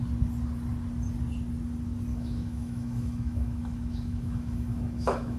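A steady low hum over a low background rumble, with a few faint, short high chirps and a brief rustle about five seconds in.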